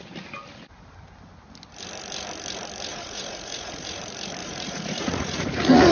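Drift trike rolling fast down a dirt trail, its wheels and frame rattling steadily from about two seconds in. It swells to a loud rush as it passes close by near the end.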